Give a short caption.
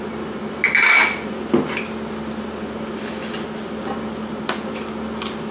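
Clicks and light clatter of a mirrorless camera body, a Panasonic Lumix S5IIX, being handled on a wooden table while its battery compartment is opened and the battery pack is brought in.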